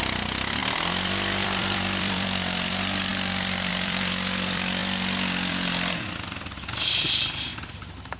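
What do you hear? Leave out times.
Yamaha Rhino side-by-side's engine revving hard under load as it claws up a muddy ravine.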